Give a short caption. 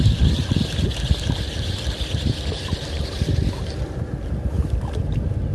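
Handling noise on a phone microphone held against a jacket: fabric rubbing and wind buffeting make an uneven low rumble with rustling.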